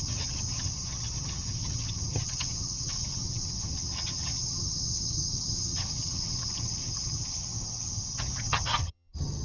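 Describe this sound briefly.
A steady, high-pitched insect drone, with light crackling of dry fallen leaves as hands search the leaf litter.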